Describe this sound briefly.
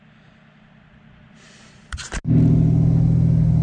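A few sharp clicks.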